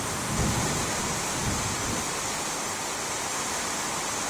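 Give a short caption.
Heavy rain falling steadily, with thunder rumbling at intervals.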